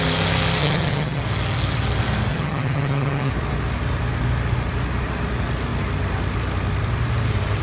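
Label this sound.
car engine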